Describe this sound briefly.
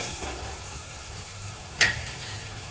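Ground tomato, garlic, onion and green-chilli masala paste sizzling faintly in oil in an aluminium kadhai on low flame, being cooked down until the oil separates. A few sharp clicks of the metal spatula against the pan.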